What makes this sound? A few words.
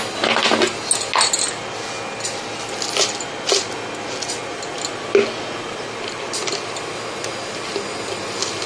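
kitchen utensils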